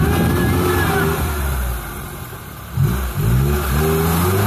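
Lada Niva engine revving hard under load as the car climbs out of a muddy rut. It eases off about two seconds in, then revs up again a second later.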